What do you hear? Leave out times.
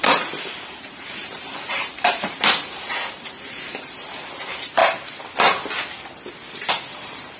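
Red Vileda flat mop pushed back and forth over a wood-plank floor.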